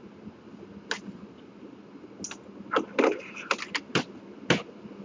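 A series of about ten sharp, irregular clicks and knocks, bunched most closely in the middle, over a quiet steady background.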